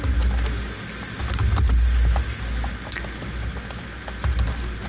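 Computer keyboard being typed on: faint, irregular key clicks in short runs.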